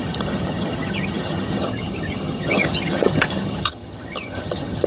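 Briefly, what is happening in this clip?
Light clicks and taps of a steel letter stamp being handled and set into a wooden guide block on the metal workpiece.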